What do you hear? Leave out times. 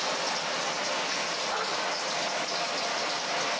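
Airbus A330's Rolls-Royce Trent 700 jet engines running steadily: an even, loud rushing hiss with a faint steady whine.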